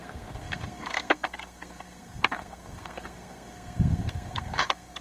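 Sharp metallic clicks and clacks of an Armalite AR-30 .300 Win Mag bolt-action rifle being handled after a shot, the bolt being worked to clear the spent case and chamber the next round. A dull thump comes about four seconds in.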